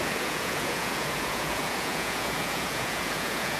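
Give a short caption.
Water overflowing a masonry dam and sheeting down its spillway face into the stream below.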